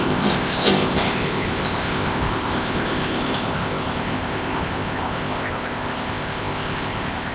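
City street traffic: cars driving past close by while a W8 class tram moves off down the road, the noise slowly fading as it draws away.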